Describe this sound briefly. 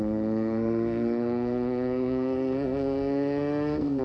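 Sport motorcycle engine and exhaust held at high revs while riding, the pitch drifting slowly down and back up with a few quick jumps in pitch along the way.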